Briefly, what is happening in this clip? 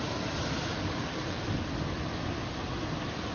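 A waterfall rushing steadily as it pours over rock ledges into a pool.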